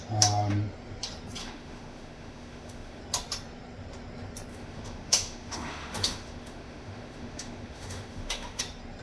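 Scattered light metallic clicks and taps, a dozen or so spaced irregularly, as a stainless steel bolt is worked by hand into the drive hole of a rotisserie spit's steel drive coupling.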